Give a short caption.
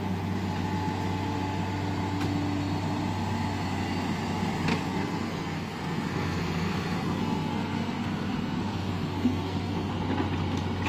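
Komatsu crawler excavator's diesel engine running steadily while the machine digs a ditch.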